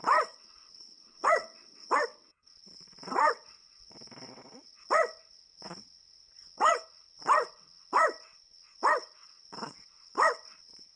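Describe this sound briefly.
Chihuahua barking over and over.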